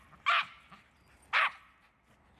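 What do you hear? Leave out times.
Two Norfolk Terriers barking at a squirrel up a tree.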